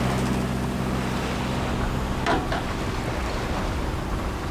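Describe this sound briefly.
A sailboat's inboard engine running with a steady hum.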